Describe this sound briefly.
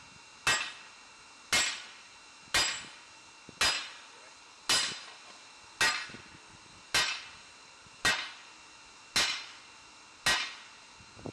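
Hammer blows on red-hot sword steel laid over a round steel-block anvil, a sharp metallic ring on each strike.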